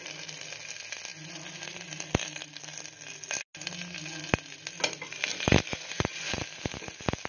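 Shallots, curry leaves and cumin sizzling in a little hot oil in an aluminium pressure cooker pot, a steady hiss. From about halfway through, a spatula clicks and scrapes against the pot as they are stirred.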